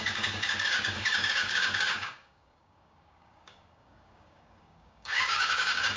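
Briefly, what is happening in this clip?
Honda CBR250R MC19's electric starter cranking its four-cylinder engine in six separate bursts, each starting with a rising starter whine and stopping abruptly, with pauses between. The repeated long cranking is a hard start: the engine turns over without settling into running, enough to risk overheating the starter motor.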